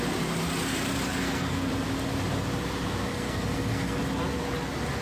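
Street traffic noise: a motor vehicle engine running steadily, with a swell of passing-traffic noise about a second in.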